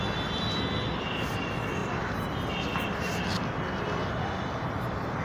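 Steady low rumble of strong wind buffeting the microphone, with a few faint, short, high-pitched whistle-like tones in the first half.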